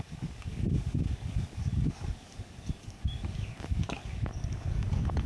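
Irregular soft knocks and thumps, with a few sharper clicks, of hands working potting soil close to the microphone: pressing it into a small plastic pot and reaching into a bag of soil.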